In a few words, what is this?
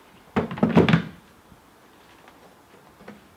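grass catcher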